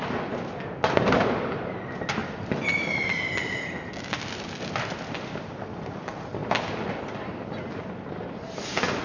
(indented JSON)
{
  "title": "Soldiner Str, Berlin, Germany - New Year's Eve fireworks",
  "date": "2013-01-01 00:15:00",
  "description": "Various fireworks exploding up close and in the distance. Recording is made from a balcony so there is some very quiet voices in the the background.",
  "latitude": "52.56",
  "longitude": "13.38",
  "altitude": "46",
  "timezone": "Europe/Berlin"
}